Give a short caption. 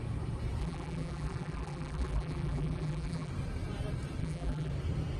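Steady low rumble of a car's engine and tyres heard from inside the cabin while driving.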